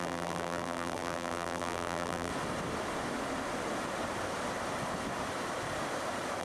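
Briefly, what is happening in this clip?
Steady rush of water flowing along a narrow stone-walled canal.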